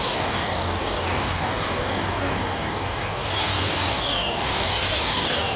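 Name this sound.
animal calls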